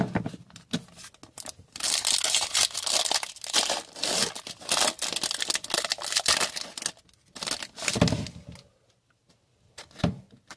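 Foil wrapper of an Upper Deck Synergy hockey card pack being torn open and crinkled by hand, a dense rustling that runs for several seconds and stops about seven seconds in. A few soft handling noises of the cards follow.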